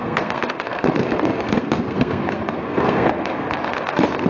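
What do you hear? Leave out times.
Aerial fireworks bursting in quick succession: many sharp bangs over a dense, continuous crackle.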